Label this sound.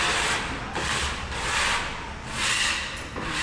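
scraping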